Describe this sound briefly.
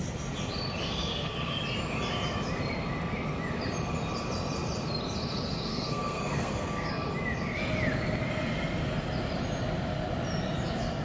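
Steady background noise with birds chirping and insects calling in short, regularly repeated pulses.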